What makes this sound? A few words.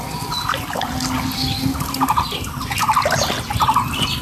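bird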